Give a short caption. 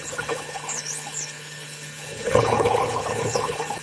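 Underwater recording among bottlenose dolphins.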